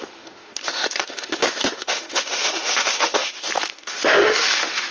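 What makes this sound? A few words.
cardboard box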